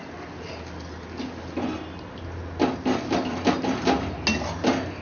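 Steel spoon clinking and scraping against a kadai as boiled chickpeas are stirred into wet masala gravy: a few scattered clinks at first, then a quick run of them over the last few seconds.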